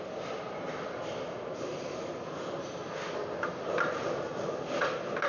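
Steady rumbling background noise, with a handful of sharp clicks and knocks about halfway through from hand work on a wall-mounted fixture.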